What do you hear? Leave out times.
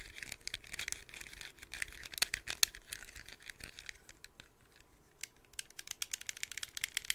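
Small toy car handled close to the microphone: its wheels and plastic body give runs of rapid clicking and rattling ticks that come and go in waves.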